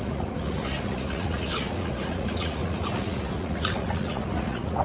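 Shiba Inu's faint wet licking and lip-smacking at a piece of watermelon: scattered small clicks over a steady low hum.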